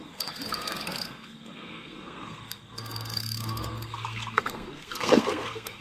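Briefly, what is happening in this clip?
Hooked European carp splashing and swirling at the water's surface while being played.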